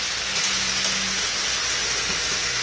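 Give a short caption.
HO scale model train running around the track: a steady rushing hiss of wheels on rails over a faint motor hum.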